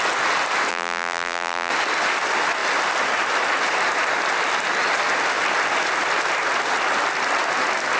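Audience applauding steadily, many hands clapping at once at an even level.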